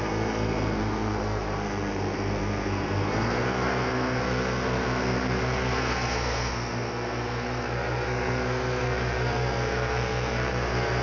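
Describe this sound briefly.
Paramotor engine and propeller running under power.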